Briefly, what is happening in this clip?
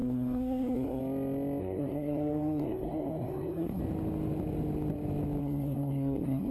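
1988 Toyota Supra's 7M-GE straight-six engine under load on track, its note climbing and falling with the revs.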